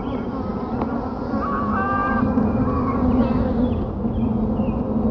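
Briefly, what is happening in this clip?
Honeybee colony in an open hive buzzing steadily, the low hum of thousands of bees' wings.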